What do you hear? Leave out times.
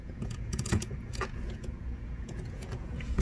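Plastic Lego pieces clicking as they are handled and pressed together: scattered small clicks.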